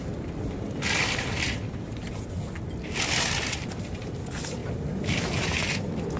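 A J/24's sail flapping and crackling in the wind in short bursts about every two seconds as it goes up the mast, over a steady rumble of wind on the microphone.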